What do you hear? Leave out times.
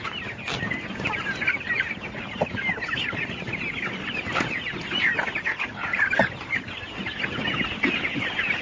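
A flock of chickens clucking and chattering continuously. A few sharp knocks stand out now and then.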